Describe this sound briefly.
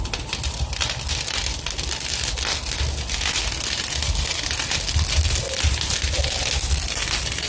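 Omelette frying in a little butter and oil in a pan on low heat.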